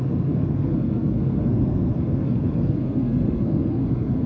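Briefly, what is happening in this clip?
In-flight cabin noise of a twin-engine Boeing 767-300ER: the engines and the air rushing past the fuselage make a steady low rumble that holds even and unbroken.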